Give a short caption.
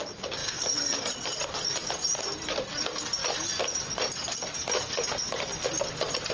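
Hooves of two Shire horses clopping on the road as they pull a horse-drawn omnibus past at close range, with a dense, irregular run of knocks and the rattle of the carriage and harness.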